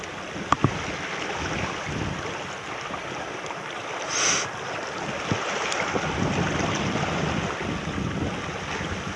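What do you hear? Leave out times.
Small waves washing over rocks in shallow water.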